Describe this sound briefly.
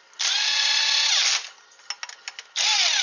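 Cordless impact driver spinning bolts at a Chevy Silverado V8's thermostat housing.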